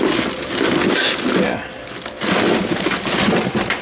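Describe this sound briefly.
Rustling and crinkling of packaging and handled items as a box is rummaged through, in irregular bursts.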